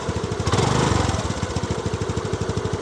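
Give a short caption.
Small scooter engine running just after starting, given light throttle.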